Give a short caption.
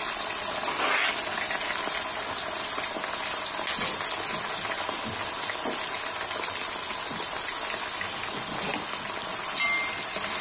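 Pieces of muscovy duck sizzling as they fry in hot oil in a kazan: a steady frying hiss that grows louder as more pieces go in, with a few light knocks as pieces are dropped in and stirred.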